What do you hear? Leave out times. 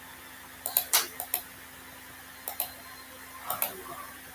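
Computer mouse clicking: short, sharp single clicks and quick pairs at irregular intervals, as beams are drawn node to node. A faint steady hum runs underneath.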